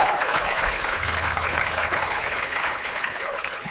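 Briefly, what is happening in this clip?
Theatre audience applauding.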